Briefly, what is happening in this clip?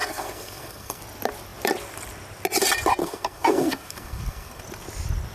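Chicken pieces sizzling in hot ghee and oil in a metal pot while a perforated metal ladle stirs them, scraping and clinking irregularly against the pot.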